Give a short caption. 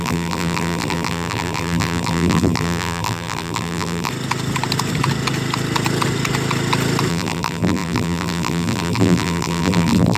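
A horse's hooves clip-clopping on an asphalt road at a brisk gait, a quick even beat of sharp strikes over a steady low hum.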